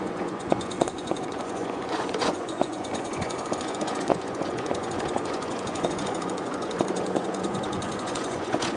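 Roundhouse Elsa live-steam garden-railway locomotive running along the track: a rapid, even patter of exhaust beats and clattering motion, with sharp clicks now and then.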